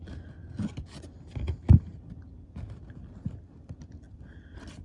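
Trading cards being handled in a stack, turned over and slid one behind another, with light card-stock flicks and scrapes. A single dull thump about two seconds in is the loudest sound.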